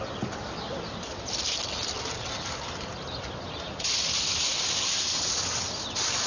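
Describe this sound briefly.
Aluminium foil crinkling and rustling in repeated bursts as it is pulled over a roasting pan and pressed down around the edges, with two louder, longer bursts of crumpling later on.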